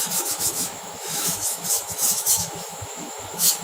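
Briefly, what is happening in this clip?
A black drawing stick scraping on paper as a leaf is shaded in. The strokes are faint: a run of quick back-and-forth strokes.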